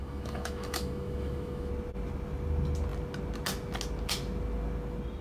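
A few sharp metallic clicks and taps from a lever-release ice cream scoop dropping ice cream into a stainless steel mixer jar. The two loudest come about half a second apart past the middle, over a faint steady hum.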